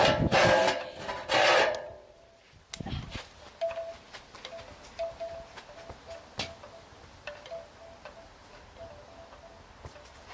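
Loud rustling and scraping as the phone is handled and set down, lasting about two and a half seconds. After that it is faint: two sharp knocks, and a faint high note repeating in short pips through most of the rest.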